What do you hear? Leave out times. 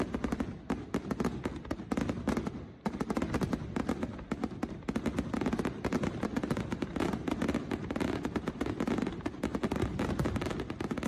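Fireworks display: a dense, rapid run of bangs and crackling from aerial shells bursting overhead.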